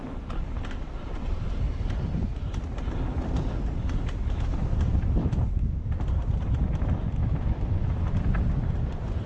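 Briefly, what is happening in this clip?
Wind buffeting the camera microphone during a fast downhill mountain-bike descent. Under it are the bike's tyres rolling over the dirt trail and frequent rattles and knocks as it runs over bumps.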